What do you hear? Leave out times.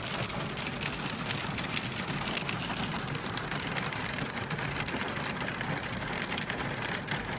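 Hail and rain falling on a vehicle and the ground around it, heard from inside the vehicle: a steady, dense patter of many small hits.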